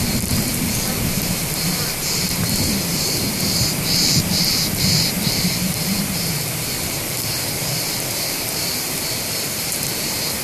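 Cicadas buzzing in a high, pulsing chorus, with a low rumble that fades out over the first half.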